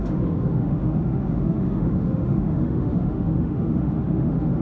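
Steady low roar of a jet airliner in flight, engines and rushing air heard from inside the passenger cabin. A single faint click just before the end.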